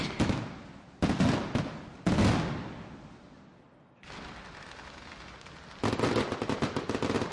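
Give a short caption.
Fireworks display.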